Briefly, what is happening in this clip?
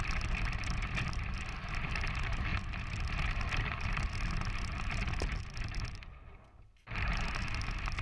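Electric 4x4 RC truck driving, heard from a camera on its body: the motor and gears run with a heavy rumble of tyres and body vibration over pavement and snow.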